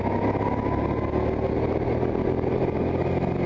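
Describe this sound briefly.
Racing go-kart's motor heard onboard, its pitch rising as it accelerates out of corners and falling as it slows into them, over and over through a lap.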